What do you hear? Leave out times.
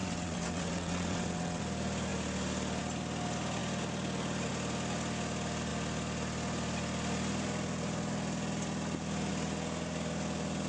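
Small garden tractor engine running steadily while pushing snow with a front blade, its pitch wavering a little at times as the load changes.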